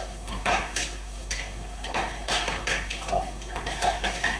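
Spoon stirring raw cane sugar into lukewarm water in a glass jar: faint, irregular clinks of the spoon against the glass, a bit under two a second, with the undissolved sugar grains crackling.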